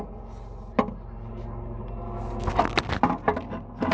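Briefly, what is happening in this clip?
Metal parts clinking and knocking as a Massey Ferguson tractor's hydraulic pump and lift linkage are fitted by hand inside the transmission housing. The sharp knocks are irregular.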